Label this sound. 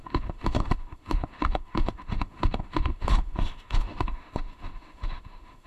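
camera mount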